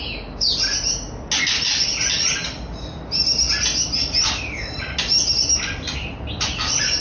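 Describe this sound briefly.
Red-whiskered bulbul singing: long runs of rapid chirps and whistled notes, broken only by short pauses.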